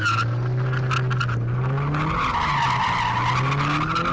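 Rally car engine, heard from inside the cabin, revving up as the car accelerates out of a slow turn, with one upshift about two and a half seconds in before it climbs again. Tyres squeal through the middle of the turn.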